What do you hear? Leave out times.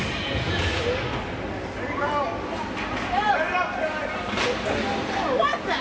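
Indistinct voices of spectators echoing in an indoor ice rink during a youth hockey game.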